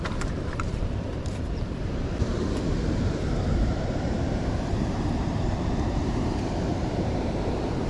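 Wind buffeting the microphone with footsteps on dry leaf litter and twigs, with a few sharp snaps near the start and again near the end.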